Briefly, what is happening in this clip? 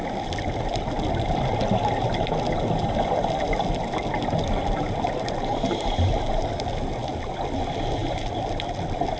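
Underwater sound picked up during a scuba dive: a steady, muffled watery rush that swells and eases slowly, with faint scattered clicks.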